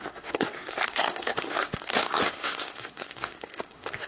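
Plastic trading-card pack wrapper crinkling and tearing as it is handled and pulled open, a run of irregular crackles and rustles.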